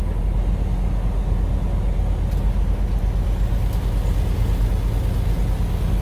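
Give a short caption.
Steady low rumble of a moving vehicle heard from inside the cab: tyres on the highway and engine running at cruising speed.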